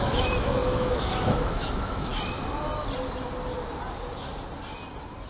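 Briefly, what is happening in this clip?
Birds chirping and calling over a steady ambient hiss.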